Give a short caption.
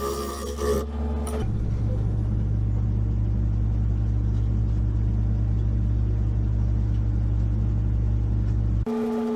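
Laguna 1836 wood lathe spinning a burl bowl at about 800 rpm while a bowl gouge cuts into it: a rough, uneven scraping over the lathe's steady motor hum.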